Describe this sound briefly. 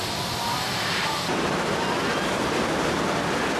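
Steady machinery noise of a car-body assembly hall, a dense hiss with faint whines.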